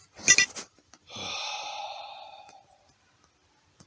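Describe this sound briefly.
A man's tired sigh.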